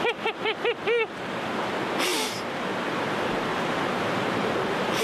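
River water rushing in a loud, steady wash. About half a second in, a quick run of six short high-pitched calls sounds over it, and two brief hissing bursts come near the middle and near the end.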